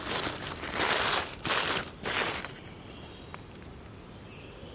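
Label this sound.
dry leaves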